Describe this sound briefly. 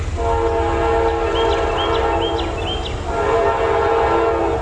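Freight locomotive horn blowing a series of long and short blasts for a grade crossing, the last blast long.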